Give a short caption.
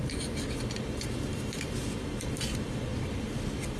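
8 mm wooden double-pointed knitting needles clicking and tapping against each other as stitches are worked off, with faint rubbing of yarn. The clicks are light and irregular.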